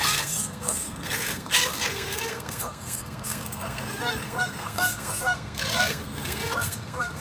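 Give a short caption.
Traxxas TRX-4 radio-controlled rock crawler's electric motor and geared drivetrain whining at crawling speed as it climbs over boulders, with many clicks and knocks of tyres and chassis on the rocks.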